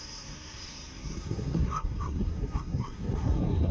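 Wind buffeting the camera microphone, rumbling and gusting louder from about a second in, with several short rising-and-falling high calls over it in the second half.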